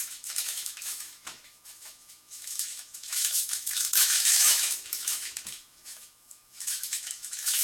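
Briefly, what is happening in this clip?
Foil trading-card pack wrappers (2015 Panini Prizm football) crinkling as they are torn open and crumpled.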